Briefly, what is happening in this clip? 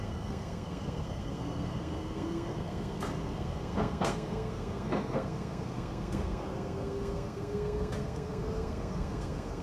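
Stockholm metro train running, heard from inside the car: a steady rumble with a faint motor whine rising in pitch as the train gathers speed. Sharp clicks and knocks come now and then.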